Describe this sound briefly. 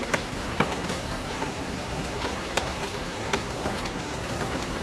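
Rain falling in a tropical rainforest: a steady soft hiss with many individual drops ticking at irregular moments.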